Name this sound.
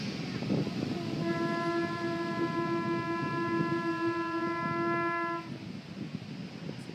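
conch horn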